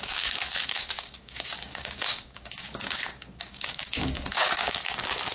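Foil wrapper of a trading-card pack crinkling and tearing as it is pulled open by hand, with a quieter spell midway.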